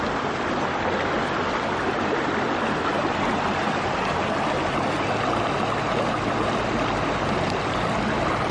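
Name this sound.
river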